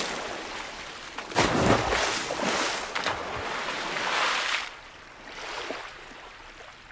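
Seawater splashing and rushing, with a sudden heavy splash about one and a half seconds in, from humpback whales slapping the surface with their tails (lobtailing). It fades to quieter sea noise for the last couple of seconds.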